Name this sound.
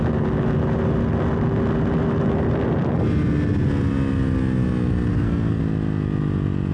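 motorcycle engine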